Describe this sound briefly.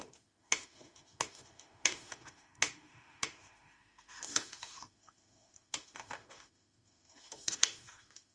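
Metal spoon scraping and clinking against a stainless steel saucepan while stirring thick grits, in irregular sharp clicks and short scrapes.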